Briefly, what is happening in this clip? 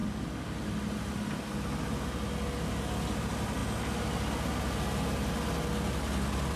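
Diesel engines of asphalt paving machinery running steadily, with a few steady humming tones.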